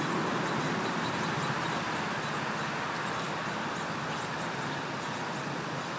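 Steady outdoor background noise: an even hiss with no distinct event standing out.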